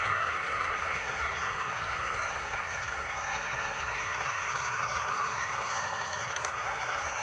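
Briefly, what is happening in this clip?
Model train running on the layout's track, a steady running noise with rattle from the wheels and rails.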